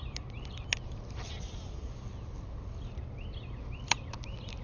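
Outdoor pond-bank ambience: a steady low rumble with faint bird chirps, broken by two sharp clicks, about a second in and again near the end.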